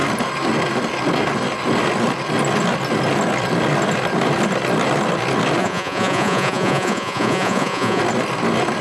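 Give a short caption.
Drill press bit cutting into steel: the machine runs on with a steady whine under a continuous, rapid grinding chatter of the bit in the metal.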